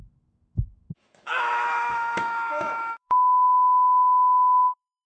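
Test-tone beep of a 'no signal' colour-bar screen: one steady, high, pure tone held for about a second and a half, then cut off sharply. Just before it comes a burst of static-like noise with steady tones in it, and at the start a few soft thumps.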